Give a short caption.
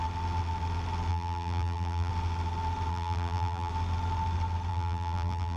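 Cessna 150J's four-cylinder Continental O-200 engine and propeller droning steadily at climb power, heard inside the small cabin, with a steady high tone riding on top.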